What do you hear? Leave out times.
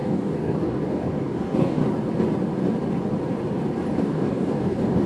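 Steady road and engine noise inside a car cruising on a two-lane highway.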